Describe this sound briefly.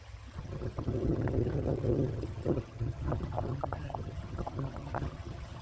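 Underwater sound picked up by a submerged action camera.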